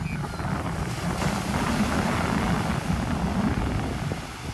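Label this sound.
wind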